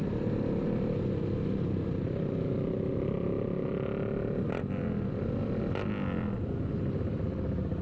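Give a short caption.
Sport motorcycle being ridden, heard from a camera on the bike: a steady rush of wind on the microphone with the engine running underneath.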